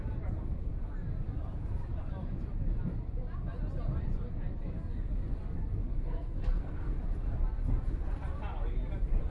Wanhua District - Taiwan Railway
from Taipei station to Wanhua Station, Sony PCM D50 + Soundman OKM II
Zhongzheng District, 小南門, August 2013